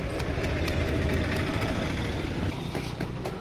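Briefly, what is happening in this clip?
An engine running steadily with a low hum, with scattered light clicks and taps over it.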